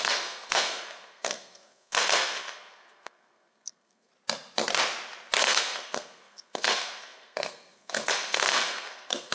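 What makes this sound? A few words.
fireworks cake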